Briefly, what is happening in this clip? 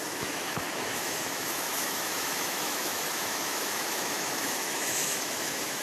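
Snowmelt-swollen river rushing steadily over rapids, a continuous wash of moving water.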